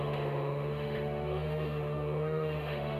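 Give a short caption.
Backpack brush cutter's engine running at a steady high speed as its metal disc blade cuts through grass and weeds, the pitch wavering slightly as the blade takes load.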